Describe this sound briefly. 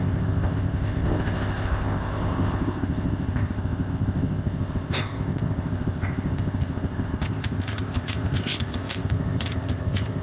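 Quad ATV engine idling steadily.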